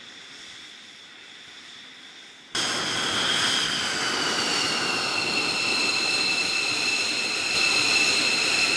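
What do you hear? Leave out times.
F-16 fighter jet engines whining on the ground, heard in several short clips cut one after another.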